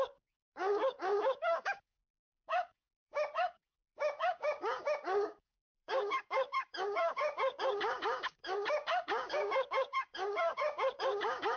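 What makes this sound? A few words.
dog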